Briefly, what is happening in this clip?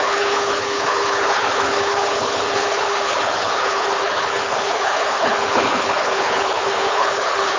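A 30-nozzle rotary bottle and cup washing machine running: water spray hissing steadily over the cups as the table turns, with a mechanical rattle from the machine.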